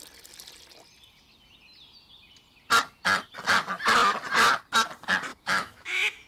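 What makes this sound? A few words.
pouring water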